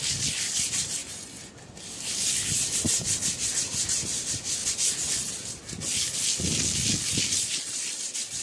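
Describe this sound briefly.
Sandpaper scrubbing rust off a chrome exhaust tip by hand in fast back-and-forth strokes.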